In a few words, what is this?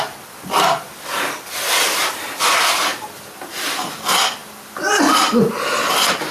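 chisel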